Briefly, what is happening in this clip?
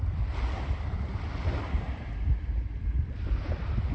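Sea waves washing in, with gusts of wind rumbling on the microphone.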